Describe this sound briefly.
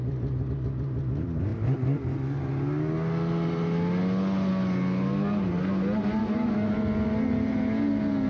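Snowmobile engine running steadily at low speed.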